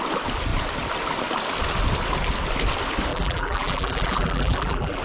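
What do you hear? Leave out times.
Shallow rocky brook running.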